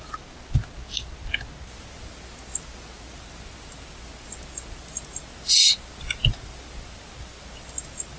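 Computer keyboard keystrokes and mouse clicks as numbers are typed into spreadsheet cells: faint and sparse, with one louder click about five and a half seconds in.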